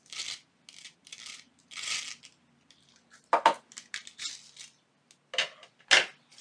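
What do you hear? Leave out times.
Gold sequins rattling and clinking as they are tipped out of a small jar into a paper shaker pocket, in a string of short, irregular rustling bursts with a few sharper clicks.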